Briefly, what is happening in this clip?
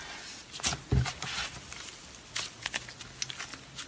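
Slime being pressed, squeezed and stretched by hand, giving faint scattered clicks and soft pops.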